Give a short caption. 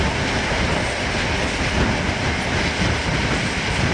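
Diesel-hydraulic locomotive-hauled passenger train running along the line, heard from aboard: a steady rumble, with the wheels clattering over the rail joints.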